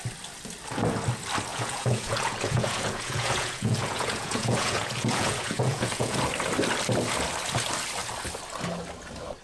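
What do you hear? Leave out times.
Tap water running into a stainless steel sink full of raw chicken feet.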